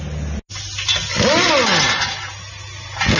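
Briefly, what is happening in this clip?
Pneumatic impact wrench driving a bolt through a steel angle brace into a wooden post. It gives a short whine that rises and falls as it spins.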